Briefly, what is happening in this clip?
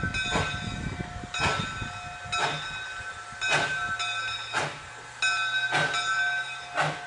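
Two-foot gauge steam locomotive pulling slowly away with a passenger train.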